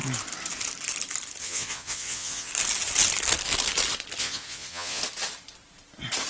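Clear plastic bag crinkling and rustling as it is handled, for about six seconds, then stopping.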